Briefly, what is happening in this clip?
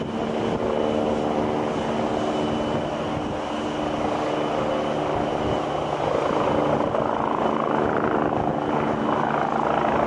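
Agusta A109 twin-turbine helicopter approaching and descending to land.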